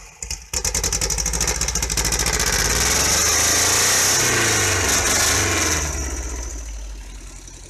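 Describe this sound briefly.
VW Beetle's air-cooled flat-four engine running through a tall open exhaust stack.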